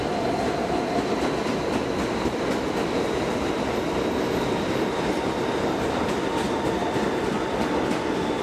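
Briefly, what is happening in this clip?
New York City Subway trains running through an underground station: a steady, loud rumble of wheels on rail.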